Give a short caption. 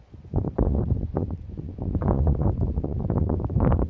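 Wind buffeting the microphone.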